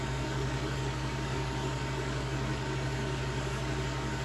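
Steady low hum with a constant hiss and a faint high tone, unchanging throughout: the drone of a running machine such as a fan or other appliance in the room.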